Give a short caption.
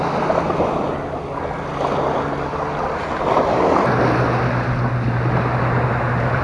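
Small waves washing against beach rocks and sand, with wind buffeting the microphone.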